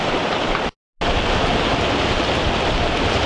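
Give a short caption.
Heavy hailstorm: dense hailstones and rain pelting the ground, a loud, steady hiss and clatter.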